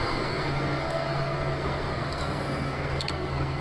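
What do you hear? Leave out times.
Farm tractor engine running steadily, a low drone.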